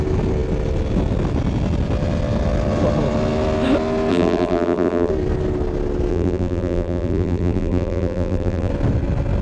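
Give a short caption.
Sport motorcycle engine running at high revs at highway speed, its pitch stepping down and up a few times with the throttle, over a constant rush of wind noise.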